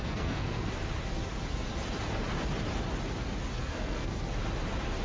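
An Airbus A320 airliner ditching on a river: a loud crash of water as the fuselage hits, then a continuous heavy rushing of spray and water as it skims along the surface.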